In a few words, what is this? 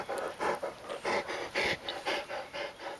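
dog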